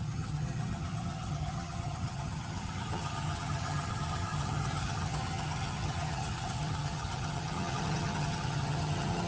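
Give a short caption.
C5 Corvette's LS1 V8 running at idle with an unexplained ticking noise that the owner suspects may be lifter tick or a spun bearing.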